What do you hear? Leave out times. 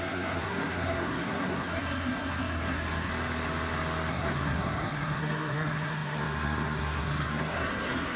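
1951 Mercury KG-4 Hurricane 7.5 hp two-stroke outboard motor running under way, pushing the boat.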